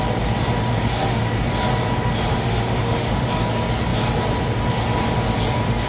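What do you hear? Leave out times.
Industrial glove-washing machinery running with a steady hum and rumble.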